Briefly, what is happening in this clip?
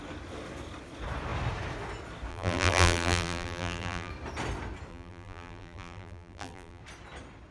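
Freight train tank cars rolling past.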